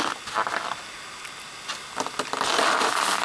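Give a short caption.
Footsteps crunching in cold, dry snow: uneven bunches of crunches with quieter pauses between them.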